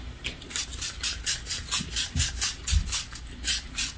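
Makeup setting spray pumped onto the face over and over: quiet short hisses of fine mist, about four a second.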